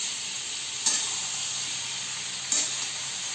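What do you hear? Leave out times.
Sliced spiny gourd (kheksa) frying in oil with spices in a metal kadhai, a steady sizzle, while a metal spoon stirs and scrapes through it, knocking sharply against the pan now and then.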